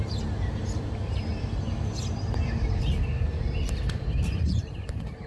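Small birds chirping, with short scattered calls, over a steady low rumble. A louder low thump comes about three-quarters of the way through.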